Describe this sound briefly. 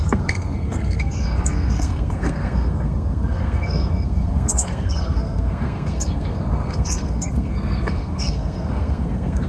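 Wind rumbling low and steady on the microphone, with small birds chirping over it in many short, high calls.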